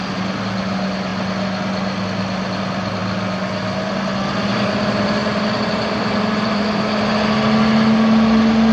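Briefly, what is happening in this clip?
John Deere 6210R tractor's 6.8 L six-cylinder diesel engine running steadily.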